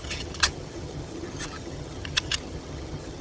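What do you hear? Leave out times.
Pokémon trading cards handled one at a time: soft swishes as cards slide off the stack, with scattered sharp clicks and snaps of card edges, about eight small sounds in all.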